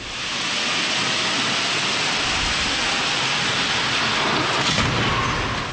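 Frontal crash test of an Ora Funky Cat against a mobile progressive deformable barrier trolley, both at 50 km/h. A steady rushing noise builds as the car and trolley are towed in. They meet head-on about five seconds in with a loud crash, the loudest moment, and the sound stops abruptly about a second later.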